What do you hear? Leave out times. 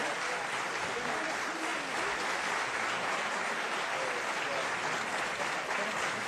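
An audience applauding steadily and without a break, a dense clatter of many hands clapping, with a few voices faintly under it.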